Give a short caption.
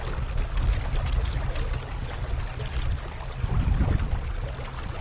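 Water rushing and splashing along the hull of an inflatable boat driven by an electric outboard, with a steady low rumble underneath.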